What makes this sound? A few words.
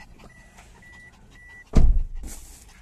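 dog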